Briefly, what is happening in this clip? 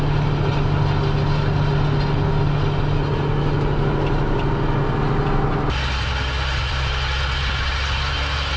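Ford TW-20 tractor's six-cylinder turbo diesel running steadily under load while pulling the rolls, heard inside the cab.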